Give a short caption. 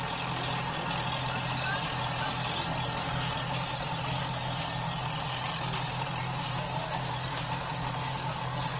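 A pair of large outboard motors idling steadily, a low even hum.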